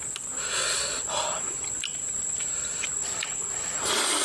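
Cooked river prawn being peeled by hand: the shell cracks in a few sharp clicks. Near the end comes a loud slurping suck as the prawn is eaten.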